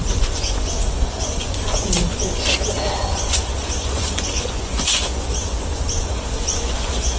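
A disposable glove being pulled off a hand, with one sharp snap about halfway through and scattered light clicks around it. Faint high chirps repeat in the background.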